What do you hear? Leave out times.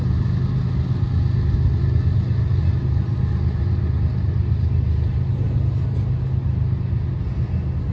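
Loaded coal hopper cars rolling past on the rails: a steady low rumble of steel wheels on track.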